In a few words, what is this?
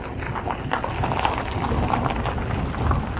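footsteps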